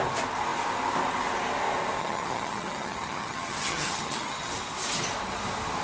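Steady room noise with a few faint clicks and knocks, and a thin high whine that starts about halfway through.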